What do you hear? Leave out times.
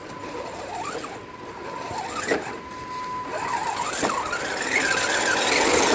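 Electric RC rock crawler's motor and drivetrain whining, the pitch rising and falling with the throttle as it crawls over ruts, growing louder as it comes close.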